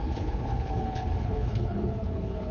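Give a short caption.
BART Legacy Fleet railcar's propulsion whine falling steadily in pitch as the train slows, over the low rumble of wheels on the track, with a few faint clicks.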